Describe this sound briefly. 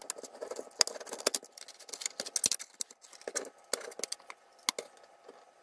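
A small metal pick scraping and clicking against the plastic case and paper sticker on the underside of a cable TV box, in quick irregular ticks and scratches, probing for a screw hidden under the label.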